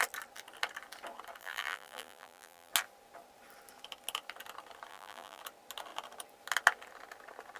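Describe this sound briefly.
Irregular clicks, taps and scrapes of the Amstrad E-mailer Plus's plastic screen housing being unscrewed with a screwdriver and prised apart.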